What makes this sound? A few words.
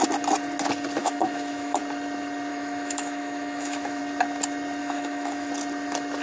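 food preparation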